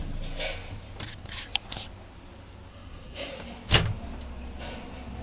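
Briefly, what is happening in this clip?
Wooden wardrobe cabinet doors in a travel trailer being opened.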